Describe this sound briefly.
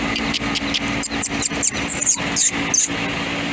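Chicks peeping in short, high chirps over a steady motor hum and outdoor noise.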